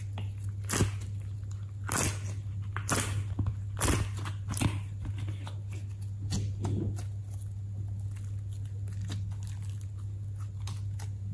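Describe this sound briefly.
Soft clay being pushed out of a silicone honeycomb mould and squeezed by hand.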